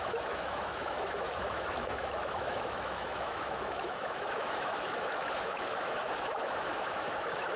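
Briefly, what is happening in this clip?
Mountain river flowing: a steady rush of running water.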